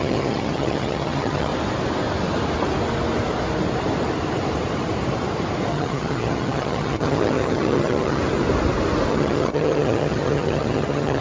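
Steady rushing of water flowing over rocks in a shallow stream, a little louder from about seven seconds in.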